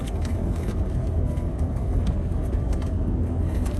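Steady low rumble of car road noise heard from inside the cabin while driving, with scattered small clicks and ticks.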